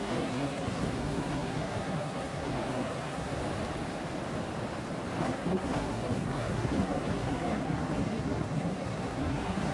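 Ocean surf breaking on a beach: a steady rush of waves and whitewater, with wind on the microphone and a brief louder burst about five and a half seconds in.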